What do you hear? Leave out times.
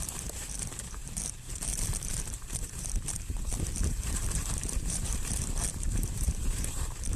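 Mountain bike being ridden over snow, heard through a camera mounted on the bike: a steady low rumble from the jolting mount, with crackling and rattling from the tyres and frame.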